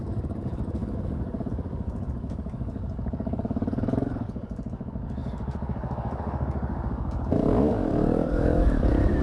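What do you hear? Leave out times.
Supermoto motorcycle engine running at idle.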